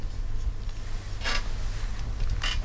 Inside the clothesshop in Baltimarket
clothesshop in Baltimarket near Baltijaam. (jaak sova)
18 April 2011, ~15:00